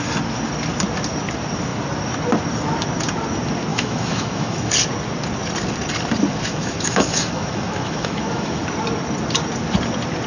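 A few sharp clicks and taps from hands and pliers working the white plastic RV city water inlet flange, the loudest about seven seconds in, over a steady background hiss with a faint high steady tone.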